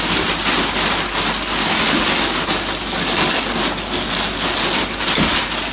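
Thin red plastic sheeting being crumpled and rummaged through by hand: a continuous crinkling rustle with louder surges about one and a half seconds in and again near the middle.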